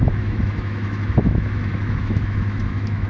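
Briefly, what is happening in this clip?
Tractor engine running at a steady pitch while pulling a Krone round baler through straw stubble, with gusts of wind buffeting the microphone.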